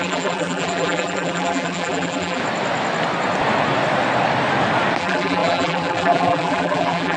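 Steady murmur of a ballpark crowd. About five seconds in there is a single sharp pop, a pitched ball smacking into the catcher's mitt for a ball.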